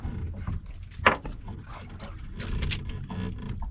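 Wind and water noise aboard a small outrigger fishing boat, a steady low rumble with scattered small clicks and a sharper knock a little over a second in.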